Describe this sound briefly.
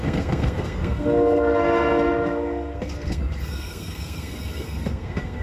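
Metra commuter train passing close by, sounding its horn in three blasts, the last the longest.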